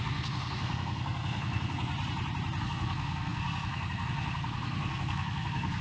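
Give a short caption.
The 22 HP diesel engine of a portable hydraulic water-well drilling rig running steadily while the rig drills. It drives the hydraulic motor and mud pump.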